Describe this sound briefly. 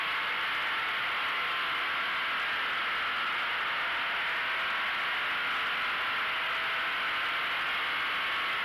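Toyota GT86 driving at speed: steady wind and tyre noise rushing over a camera mounted low on the outside of the car. Beneath it, a faint engine note drifts slowly up and down with the revs.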